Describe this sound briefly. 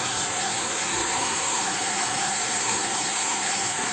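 Handheld Buildskill Pro electric paint sprayer's motor running steadily while it sprays a fine clear mist through the nozzle, a sign that the gun is being flushed clean.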